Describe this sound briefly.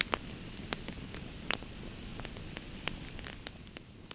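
Wood campfire crackling.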